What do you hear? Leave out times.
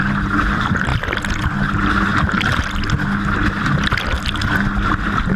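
Front-loading washing machine drum turning with water in it, heard from inside the drum: water sloshing and splashing over a steady motor hum, with many small knocks.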